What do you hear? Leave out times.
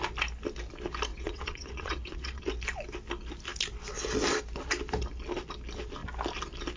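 Close-miked wet eating sounds: saucy chewing and lip smacking of butter-sauced crab meat, a dense run of sticky clicks and squishes, over a steady low hum.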